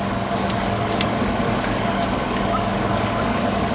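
Steady low machine hum under outdoor background noise, with a few faint clicks.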